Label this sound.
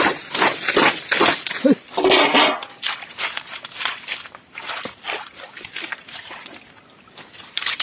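stream handling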